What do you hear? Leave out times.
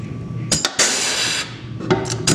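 Pneumatic (air) rivet gun setting steel rivets: several short bursts of air hiss as it cycles and pulls each rivet, with clicks and knocks of the tool and rivets being handled in between.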